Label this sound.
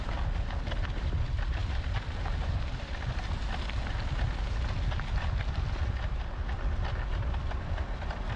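wind noise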